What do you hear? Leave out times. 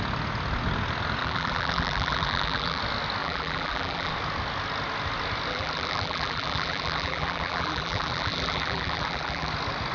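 Fordson Super Dexta tractor's three-cylinder diesel engine running steadily at low revs, with a fast, even chugging and a steady hiss above it.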